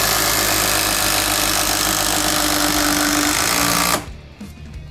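Two Makita impact drivers driving screws into wood at the same time: the 18 V DTD171's mechanical hammer-and-anvil impacts hammering loudly alongside a hydraulic oil-pulse impact driver. Both stop abruptly about four seconds in.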